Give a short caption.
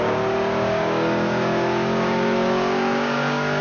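Car engine making a full-throttle pull on a chassis dyno.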